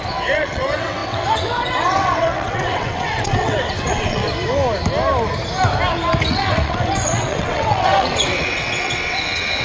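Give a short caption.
A basketball bouncing on a hardwood gym floor during play, amid continuous voices in the hall.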